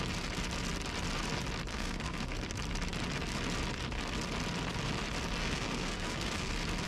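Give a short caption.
Heavy rain hitting a moving car's windshield and roof, heard from inside the car as a steady, even hiss.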